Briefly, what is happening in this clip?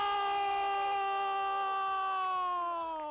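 A football commentator's drawn-out goal call: one long shout held at full voice on a single vowel.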